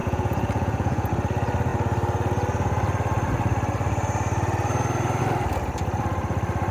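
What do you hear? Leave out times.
Motorbike engine running steadily as the bike rolls slowly along a narrow lane.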